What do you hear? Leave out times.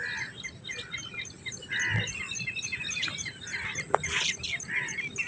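Several small birds chirping and calling.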